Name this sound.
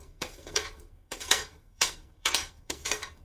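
spoon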